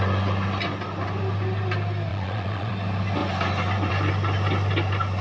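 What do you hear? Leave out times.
Tracked excavator's diesel engine running steadily under load as it digs, with scattered knocks and clatter of the bucket and stones in rocky ground.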